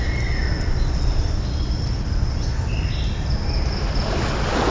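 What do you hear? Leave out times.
Sea surf washing ashore, with wind rumbling on the microphone.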